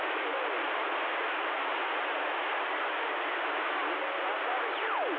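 Stryker CB radio receiving band static: a steady rushing hiss from its speaker with faint distant voices under it. Near the end a whistle falls sharply in pitch.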